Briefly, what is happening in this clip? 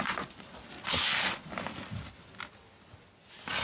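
Fingers squeezing and crushing blue gym chalk powder, a run of short crumbly bursts of noise.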